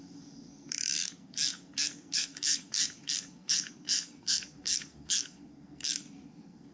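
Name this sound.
ratchet wrench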